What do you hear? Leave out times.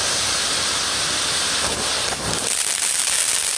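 Consumer firework fountains, Cutting Edge's Forget-Me-Not among them, spraying sparks with a continuous hiss and scattered small crackles.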